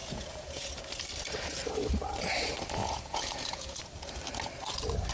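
Scattered clicks and rustling as a small snapper, just swung aboard on the line, is handled and unhooked from a hard-bodied lure.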